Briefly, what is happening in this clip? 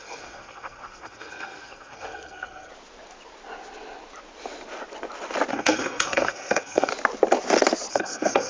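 A dog panting rapidly, heard up close.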